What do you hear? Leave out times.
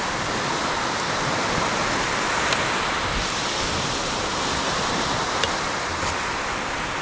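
Small surf breaking and washing up a sandy beach, a steady rush that swells and eases with each wave.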